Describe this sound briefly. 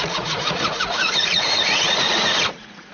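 Electric motor and geared drivetrain of a radio-controlled scale crawler, whining with fast clicking as it works over rock.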